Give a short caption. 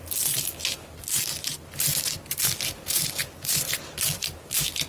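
Crunchy foam-bead slime being poked and kneaded by hand, crackling and popping.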